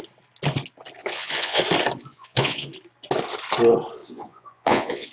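Crinkling and tearing of trading-card pack wrappers and the shuffle of cards in the hand, in a string of short rustling bursts.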